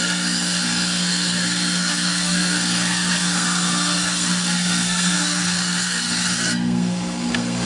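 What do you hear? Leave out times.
Wet tile saw running steadily while a small stone is held against its water-fed blade and ground into shape.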